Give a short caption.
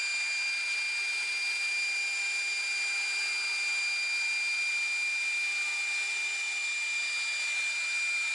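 A machine running steadily: a loud rushing noise with a constant high-pitched whine and a lower steady hum, unchanging throughout.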